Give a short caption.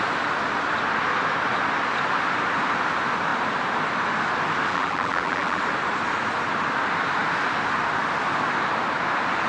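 Steady outdoor noise, like road traffic or machinery heard from afar, even and unbroken with no distinct events.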